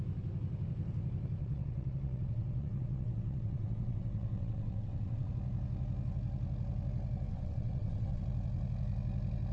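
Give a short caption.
6.6-litre LBZ Duramax turbo-diesel V8 idling steadily through a 5-inch straight-pipe exhaust, with a fast, even diesel pulse.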